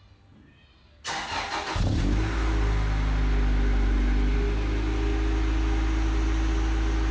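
Honda Civic EG's engine started about a second in: a short burst of cranking, then it catches with a brief rev and settles into a steady idle through its aftermarket exhaust.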